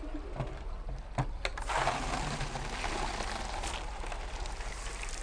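Water rushing from the larger water line's open brass fitting into a 5-gallon plastic water jug, a steady hiss and splash that comes on about one and a half seconds in as the valve is opened. A few light clicks come before it.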